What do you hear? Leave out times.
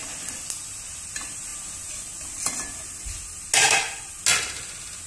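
A perforated steel skimmer clinking and scraping against an aluminium kadai as it scoops a nest of fried sev out of the hot oil, over a faint sizzle of the oil. The knocks come irregularly.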